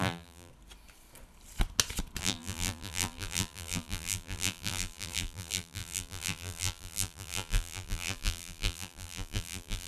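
A deck of tarot cards being shuffled by hand: a rapid, irregular run of card flicks and slaps that starts about two seconds in.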